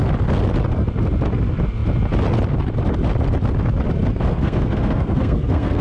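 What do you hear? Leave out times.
Steady, heavy wind noise buffeting the microphone of a Yamaha NMax scooter ridden at highway speed, drowning out the engine.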